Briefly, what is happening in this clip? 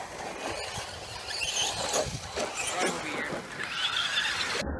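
Brushless electric RC truck's motor whining, rising and falling in pitch as it accelerates and slows around the dirt track.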